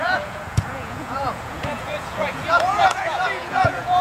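Soccer players shouting short calls to each other during play, with two sharp thuds of the ball being kicked, about a second in and again near the end.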